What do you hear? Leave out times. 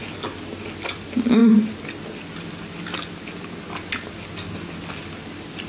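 A person chewing and biting into crispy fried chicken and rice, soft mouth noises with small scattered clicks and crunches.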